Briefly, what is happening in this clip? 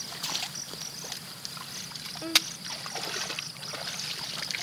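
Splashing and sloshing of people wading through shallow floodwater and pushing bamboo basket fish traps down into it, with water trickling.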